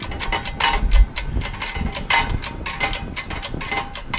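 Hand-pumped bottle jack of a 20-ton hydraulic shop press being worked, giving rapid, uneven mechanical clicking, about five clicks a second, with one louder clack a little past halfway, as it presses a bearing retainer ring onto an axle shaft.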